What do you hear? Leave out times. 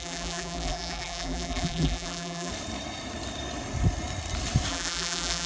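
Garden-hose water spraying hard against a boar's skull bone, a hissing spray that swells and drops several times as the bone is turned in and out of the stream to flush debris out of its holes and teeth. A few short low thumps come through.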